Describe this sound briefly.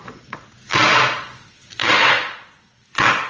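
Microtech MSI ram-lock folding knife, held in a clamp, whacked spine-first onto a bare wooden butcher block in a spine-whack test of its repaired lock.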